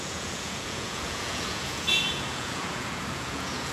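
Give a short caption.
Steady low rumble of vehicle noise.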